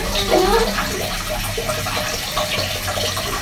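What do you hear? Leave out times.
Water sloshing and dripping in a plastic baby bathtub as a toddler is washed with a sponge.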